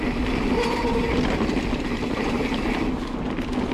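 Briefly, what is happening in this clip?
Full-suspension mountain bike descending a dirt and gravel trail: tyres rumbling over the ground and the bike rattling over bumps, with a steady hum. Two short squeals cut through.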